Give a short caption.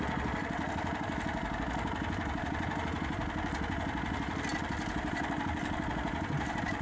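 Small fishing boat's engine running steadily at an even speed, a fast, unbroken putter.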